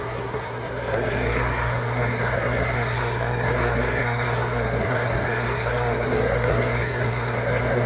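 Goulds jet well pump's electric motor running with a steady hum, water rushing through the pump and piping; the rushing grows louder a little over half a second in, after a brief click, and then holds steady.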